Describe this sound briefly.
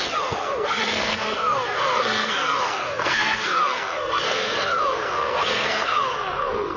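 Chainsaw revved in repeated bursts.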